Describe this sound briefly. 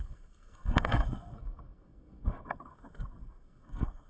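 Footsteps on wooden decking: a string of irregular thuds and knocks.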